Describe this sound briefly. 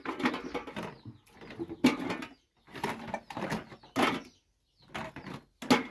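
Metal dishes and cups clinking and clattering as they are stacked into a metal cooking pot (sufuria), with a woman talking over it.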